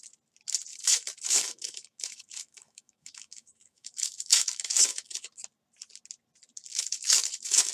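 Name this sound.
foil wrapper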